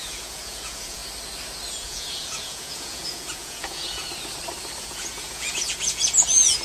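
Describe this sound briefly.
Golden-chevroned tanager singing.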